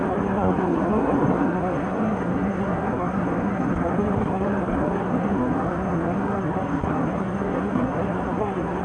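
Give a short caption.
Vittorazi Moster two-stroke paramotor engine and propeller running steadily in flight, mixed with rushing air. It is heard through a narrow-band headset microphone.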